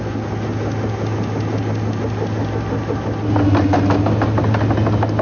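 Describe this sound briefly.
Engine of a 100-tonne tracked peat-loading machine humming steadily.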